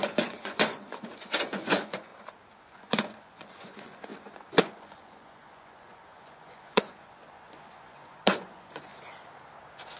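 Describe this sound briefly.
A metal cache box and a plastic case being handled and opened.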